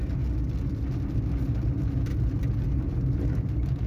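Car driving on a wet road in the rain, heard from inside the cabin: a steady low drone of engine and tyres.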